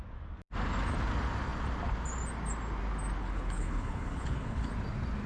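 Road traffic noise: cars passing by as a steady rumble and hiss, louder from about half a second in.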